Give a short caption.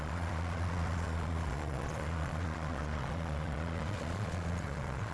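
Steady road traffic noise: a continuous low rumble of cars.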